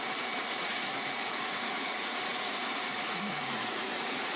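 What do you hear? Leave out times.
Shop vac motor running steadily, a continuous rushing noise with a steady whine in it. A few sharp clicks stand out over it.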